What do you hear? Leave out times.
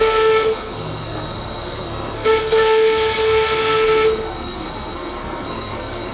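A small diesel-converted tramway locomotive sounds its whistle as it approaches: a short blast.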